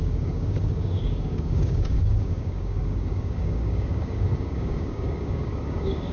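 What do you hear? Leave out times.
In-cabin driving noise of a Volkswagen Vento TSI on a city street: a steady low rumble of engine and tyres.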